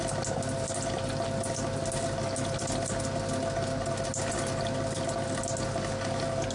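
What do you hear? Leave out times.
Thin stream of water running from a bathtub lever mixer tap, with a steady humming tone and irregular splashing ticks as a cat laps from the stream.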